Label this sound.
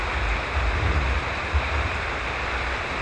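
background noise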